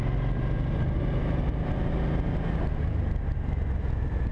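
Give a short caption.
Cruiser motorcycle engine running while riding, a heavy low rumble with its pitch rising and falling.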